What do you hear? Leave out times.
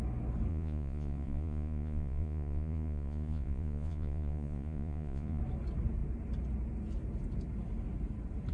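Car driving slowly, heard from inside the cabin: a steady low engine and road rumble.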